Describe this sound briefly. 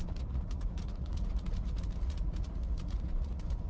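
2013 Toyota Fortuner's 3.0-litre four-cylinder turbodiesel running while the SUV drives on.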